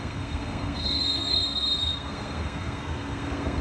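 A lifeguard's whistle gives one long, steady, high blast starting about a second in and lasting just over a second, a signal to get swimmers out of the water. A steady low hum runs underneath.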